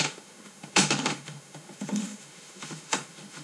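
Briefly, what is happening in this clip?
Hand handling of a stamping platform and cardstock: a handful of separate light clicks and knocks.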